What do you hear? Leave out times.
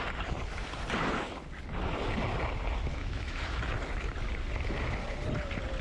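Wind rumbling on a GoPro Hero 10's microphone during a fast downhill ski run, mixed with the hiss and scrape of Atomic Redster Q6 skis carving on fresh snow, surging and easing over and over.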